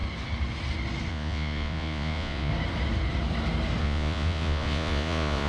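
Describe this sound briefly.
TasRail TR-class diesel locomotives approaching with a container train, their deep engine rumble growing steadily louder.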